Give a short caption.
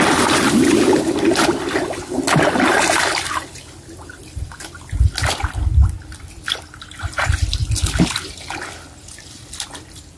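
Shallow water splashing and trickling as someone wades and stirs it, in uneven bursts.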